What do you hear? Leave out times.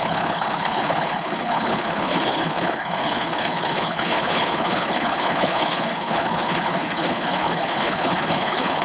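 Milling machine running with a steady high whine.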